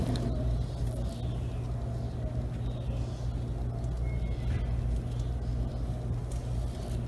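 A steady low mechanical rumble, like a motor vehicle engine running nearby, holding at an even level throughout.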